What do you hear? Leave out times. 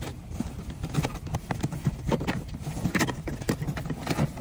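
Gloved hands handling a car's plastic cabin air filter housing and filter.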